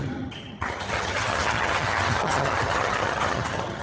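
Audience applause, breaking out about a second in and dying away near the end.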